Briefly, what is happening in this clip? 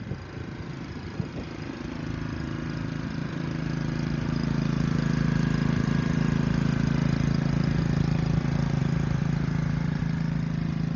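Small Honda single-cylinder four-stroke engine on a portable water transfer pump, running at a steady speed.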